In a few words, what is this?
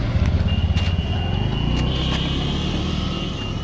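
motorcycle engine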